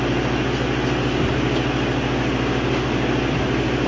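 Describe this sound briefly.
Laser engraver running as it engraves wood: a steady machine hum from its fans and motors.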